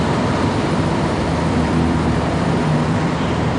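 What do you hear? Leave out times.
Escalator running: a steady low mechanical hum and rumble.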